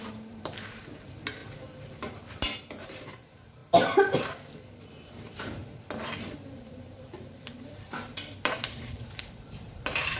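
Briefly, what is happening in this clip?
A metal spoon scraping and clinking against an aluminium kadai as fried dried red chillies are scooped out, over the sizzle of hot oil. There are many short scrapes and knocks.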